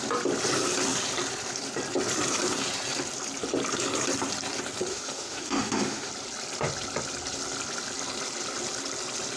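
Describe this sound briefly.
Chicken curry sizzling in an aluminium pot as it is stirred, the spoon scraping and knocking against the pot's sides at irregular intervals.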